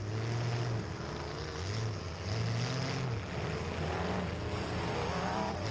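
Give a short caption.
Demolition derby car engines revving up and dropping back over and over, several engines at once.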